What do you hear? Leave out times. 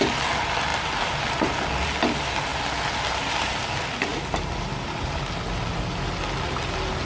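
Morning glory (water spinach) sizzling as it is stir-fried in a non-stick pan, with a wooden spatula tossing it and knocking sharply against the pan now and then.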